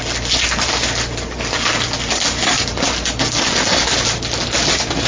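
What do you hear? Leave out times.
Paper and plastic packaging rustling and tearing as it is opened and a pair of stockings pulled out, with a few sharp snaps.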